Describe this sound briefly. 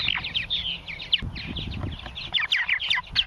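Purple martins calling at the entrance of a nesting gourd: a rapid, unbroken stream of chirps and gurgling notes.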